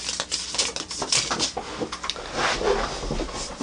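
A tarot deck being shuffled by hand: soft papery rustling with many small, irregular flicks and taps of the cards.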